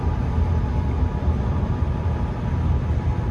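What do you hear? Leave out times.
Steady low rumble with a faint hum: the background ambience of a large indoor exhibit hall.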